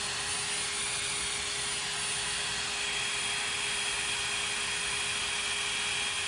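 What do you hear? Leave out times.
Brushless cordless drill running steadily with a constant whine, spinning a long shaft inside the pintle hitch sleeve.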